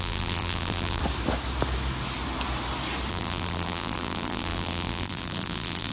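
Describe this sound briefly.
Garden hose spraying water onto a horse's coat and the wet wash-rack floor.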